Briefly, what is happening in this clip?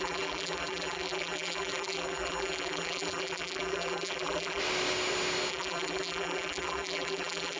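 Masterwood Atlas 5XL 5-axis CNC machining center running with its dust extraction: a loud, steady rushing noise.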